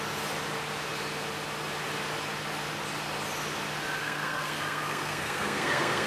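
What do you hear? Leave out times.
Steady machine hum and hiss of a robotic car body-welding line at work.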